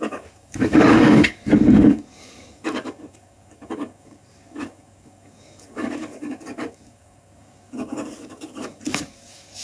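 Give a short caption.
Sharpie marker writing on a plastic helmet shell in short, scratchy strokes as numbers and arrows are drawn.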